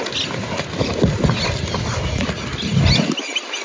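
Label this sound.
horse hooves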